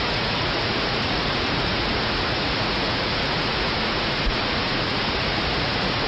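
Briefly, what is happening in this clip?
Loud, perfectly steady hiss of static noise filling the soundtrack.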